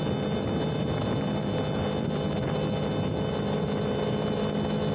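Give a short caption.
Motorcycle engine running at a steady cruising speed, with road and wind noise on an onboard camera.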